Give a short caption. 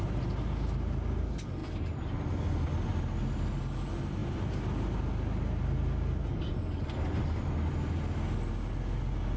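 Semi-truck engine and road noise heard from inside the cab while driving: a steady, loud low rumble.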